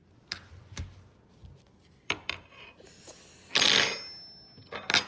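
Metal kitchen knife tapping and clattering on a plastic cutting board. Several sharp clicks, then a loud metallic clatter with a short ring about three and a half seconds in, and another ringing click near the end.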